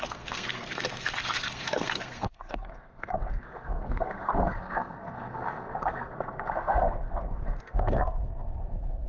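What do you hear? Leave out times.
Water splashing and dripping as a landing net is dipped into a calm river.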